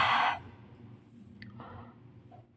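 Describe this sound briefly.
A person sighing.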